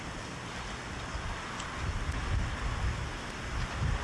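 Wind buffeting the microphone: a low rumble that grows in gusts from about halfway through, over a steady hiss.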